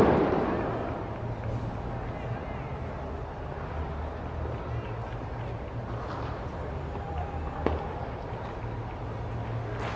fiesta de san juan, barceloneta
fiesta de san juan
24 June 2010, 02:39